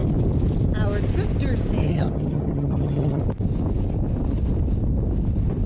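Steady wind noise on a phone's microphone aboard a sailing boat, with a brief stretch of indistinct voice about a second in.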